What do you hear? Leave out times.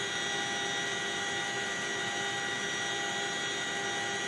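Military helicopter heard from inside its cabin: a steady, loud drone of turbine whine and gearbox tones over rotor noise.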